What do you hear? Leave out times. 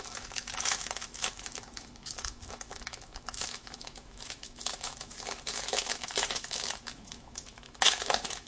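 Foil wrapper of a Panini Prizm Draft Picks football card pack crinkling and tearing as it is ripped open by hand.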